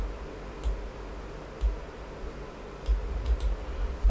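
Computer mouse clicking about six times, unevenly spaced, with three clicks close together near the end.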